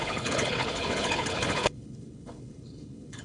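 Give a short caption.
Hand-cranked blower whirring with a fast rattle as it forces air into a charcoal grill to fan the coals.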